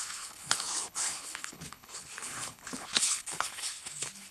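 A sheet of A5 copy paper being folded and creased by hand: faint, irregular rustling with short scrapes and crinkles as fingers press and slide along the folds.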